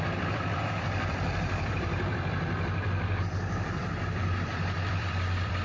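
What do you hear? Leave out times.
Ford F-350's 7.3-litre Power Stroke turbo-diesel V8 running steadily as the truck drives in.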